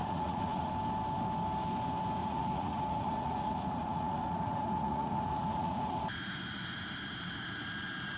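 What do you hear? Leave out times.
De Havilland DH.112 Venom's Ghost turbojet running as the jet taxis: a steady high whine over a rumble.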